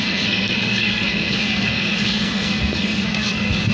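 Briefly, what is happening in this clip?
Steady receiver hiss with a low hum underneath from a PRC-77 military radio in its vehicle mount, switched on with no signal coming in.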